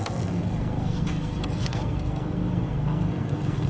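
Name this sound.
kitten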